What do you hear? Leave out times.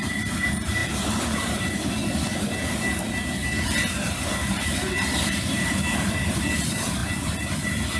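Wisconsin & Southern freight train's covered hopper cars rolling past, a steady rumble with a faint, steady high whine over it. The sound is dulled and distorted by the camera's wind-noise filter turned all the way up.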